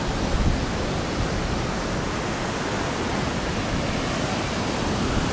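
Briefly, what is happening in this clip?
Strong wind and heavy surf on the beach: a steady rushing noise.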